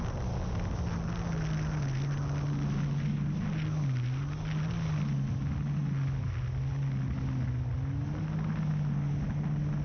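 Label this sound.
jet ski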